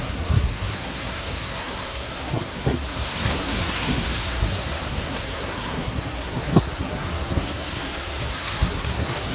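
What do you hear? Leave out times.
Wind buffeting the microphone over crashing surf and a steady deep rumble and hiss where molten lava pours into the sea and flashes to steam, with a few sharp thuds.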